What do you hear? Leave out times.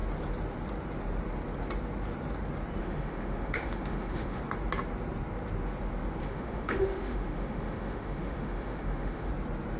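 Vermicelli cooking in boiling water in a nonstick kadai, with a steady bubbling hiss.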